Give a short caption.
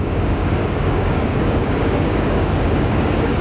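Steady wind rushing over the microphone on a moving ferry's open deck, mixed with the rush of water along the hull.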